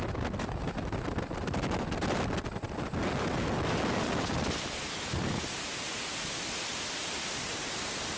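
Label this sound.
wind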